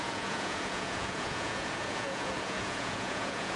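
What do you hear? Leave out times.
Fast-flowing muddy floodwater rushing in a steady, unbroken noise.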